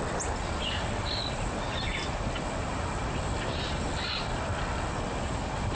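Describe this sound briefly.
Woodland ambience: birds calling in short scattered notes over a steady high-pitched insect drone and a constant background hiss.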